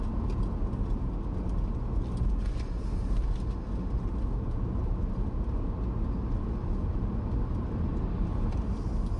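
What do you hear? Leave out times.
Car driving along a road, with a steady rumble of engine and tyres heard from inside the cabin.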